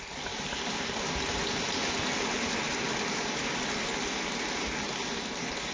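Audience applauding, swelling in over the first second, holding steady, then tapering off near the end.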